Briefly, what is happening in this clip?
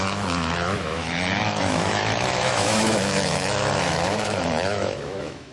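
Several motocross bikes' engines revving hard as they ride past, the pitch rising and falling with the throttle.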